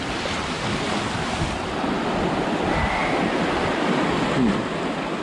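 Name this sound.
ocean waves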